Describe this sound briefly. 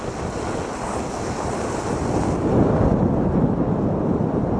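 Sport toboggan runners rumbling over packed snow at speed, with wind buffeting the microphone.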